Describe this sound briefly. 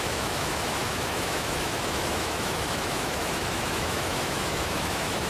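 Waterfall.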